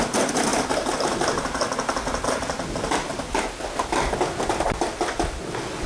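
Rapid strings of paintball marker fire, about ten shots a second, with a few louder single cracks around the middle.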